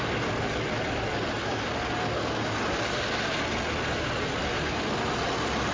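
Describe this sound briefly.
Several Eurocopter EC120 Colibri helicopters running on the ground, giving a steady turbine-and-rotor drone with a low hum underneath and a faint high whine.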